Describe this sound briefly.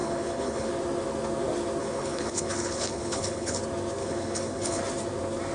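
Small items being handled on a tabletop by gloved hands.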